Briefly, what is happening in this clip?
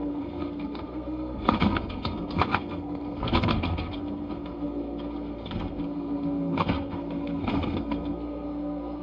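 Small boat's outboard motor running steadily at speed, with the hull slapping hard through waves at irregular intervals and the rush of spray.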